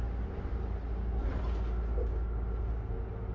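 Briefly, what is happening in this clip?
Inside a 2007 New Flyer D40LF diesel transit bus under way: the engine and drivetrain make a steady low drone.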